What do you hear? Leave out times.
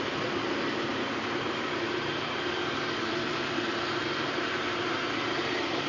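Toyota Vellfire ANH20's 2.4-litre four-cylinder engine idling steadily with the bonnet open, running on a newly fitted left engine mount that replaced a cracked one.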